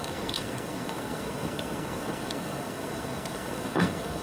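Two clicks of a computer mouse, a light one about half a second in and a louder, fuller one near the end, over a faint steady hiss.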